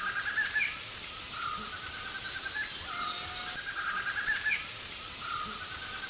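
Forest ambience: a steady high insect whine under recurring bursts of bird chirping.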